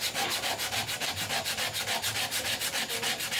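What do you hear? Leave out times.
Sandpaper rubbed by hand over a wooden knife handle in rapid back-and-forth strokes, in several bursts with short pauses.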